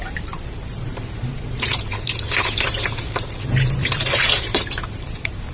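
Water splashing and dripping as a small child is washed by hand, in a run of short splashes from about two seconds in to about five seconds.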